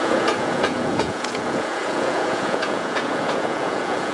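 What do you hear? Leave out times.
Motor trolley (draisine) riding on narrow-gauge rails: its engine runs steadily.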